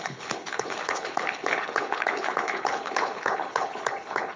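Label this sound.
applause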